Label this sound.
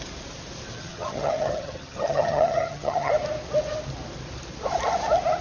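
cat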